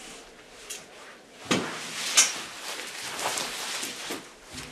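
Handling sounds as a person stands up and pulls on a jacket: two sharp knocks less than a second apart about two seconds in, then the fabric of the jacket rustling, and a soft thump near the end.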